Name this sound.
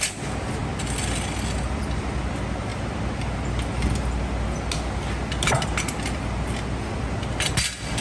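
wheel lifter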